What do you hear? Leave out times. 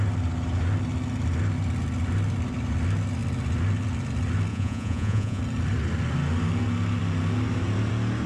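Monster truck engine idling steadily, heard from inside the truck's open cab.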